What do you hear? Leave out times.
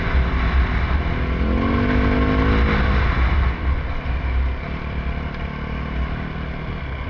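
Yamaha WR450F dirt bike's single-cylinder four-stroke engine, revving up and dropping back several times as the bike rides a trail. A constant low wind rumble sits on the helmet-mounted microphone.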